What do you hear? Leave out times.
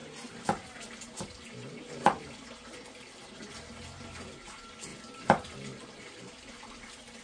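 Steady running water.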